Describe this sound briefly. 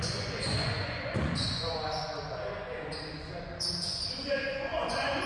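A basketball being dribbled on a hardwood gym floor, the bounces echoing in the big hall.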